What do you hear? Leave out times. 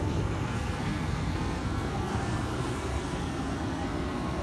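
Jet aircraft of an aerobatic formation passing overhead.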